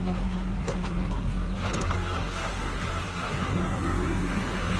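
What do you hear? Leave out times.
Kubota B2261 compact tractor's three-cylinder diesel engine running steadily as the tractor drives.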